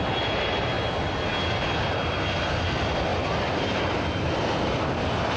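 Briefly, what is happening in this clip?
Boeing 737 jet airliner's twin turbofan engines at takeoff power during the takeoff roll and climb-out: a steady, loud jet noise with a thin high-pitched whine over it.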